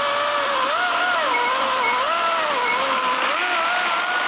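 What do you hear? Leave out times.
Battery-powered 14-inch cordless chainsaw (Wild Badger 40-volt) whining under load as its chain cuts through a thick oak log, over the rasp of the chain in the wood.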